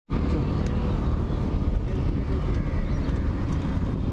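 Loud, steady city traffic noise with wind rushing over the microphone of a camera riding on a moving bicycle. The sound drops out completely for a moment right at the start, then carries on unchanged.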